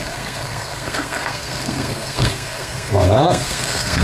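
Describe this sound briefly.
Lamb pieces cooking in oil in a stainless steel pot, sizzling faintly.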